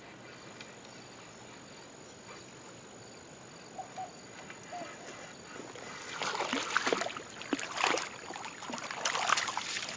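A hooked channel catfish thrashing at the surface as it is brought to the bank: a run of loud, irregular splashes starting a little past halfway and growing toward the end.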